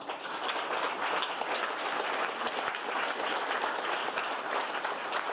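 Audience applauding in a hall: many hands clapping in a dense, steady patter.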